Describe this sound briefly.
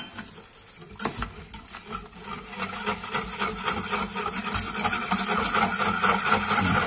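Wire whisk in a saucepan of milk, cornstarch and dulce de leche mixture. First come a few separate clicks of the whisk against the pot.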